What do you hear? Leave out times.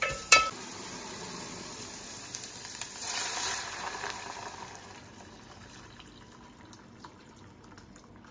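Chopped red onion sizzling in hot oil in an enamel saucepan, with a wooden spatula knocking against the pot as it is stirred.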